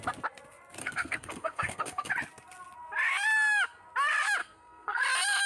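A rooster squawking loudly in alarm as it is grabbed and held by hand: a scuffle of flapping and rustling, then three long, loud squawks in the second half.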